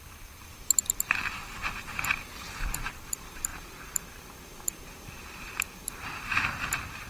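Handling noise from a spinning reel and rod while a fish is being played: scattered light clicks and scrapes, with short rustling spells about one and a half seconds in and again near the end.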